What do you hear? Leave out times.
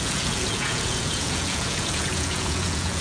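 Masala-coated fish pieces deep-frying in a large karahi of hot oil, with a steady bubbling sizzle over a low hum. This is the first, half-fry stage of a double fry.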